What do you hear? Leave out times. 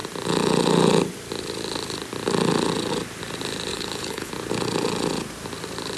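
Domestic tabby cat purring continuously while its head is stroked.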